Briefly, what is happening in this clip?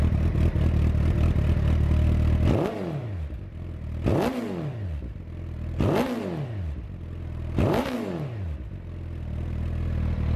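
Suzuki GSX1300R Hayabusa's inline-four engine idling through Yoshimura twin-can mufflers.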